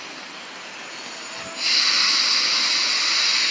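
A reciter's long in-breath into a close microphone: faint room tone, then a steady hiss starting about two seconds in and lasting about two seconds, taken in the pause between chanted phrases of Quran recitation.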